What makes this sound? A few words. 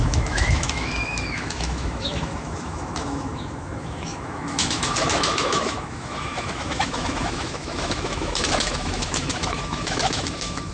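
pigeon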